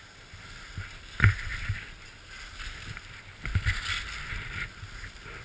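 Skis sliding and swishing through deep powder snow on a steep descent, with two dull thumps, about one and three and a half seconds in.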